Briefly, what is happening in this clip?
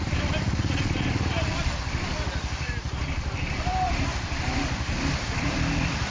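Suzuki ATV engine revving under load as the quad churns, bogged in a deep mud hole.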